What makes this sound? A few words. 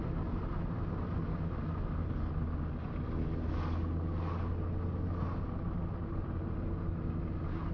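car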